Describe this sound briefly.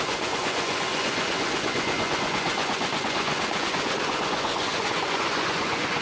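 Kaman K-MAX helicopter's intermeshing twin rotors beating in a loud, rapid, steady chop, with a thin steady whine from its turboshaft engine running underneath.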